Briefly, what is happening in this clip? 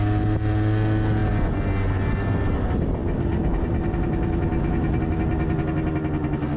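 50cc scooter engine running under way.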